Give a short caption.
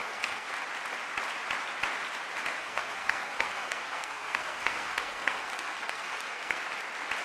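Audience applauding.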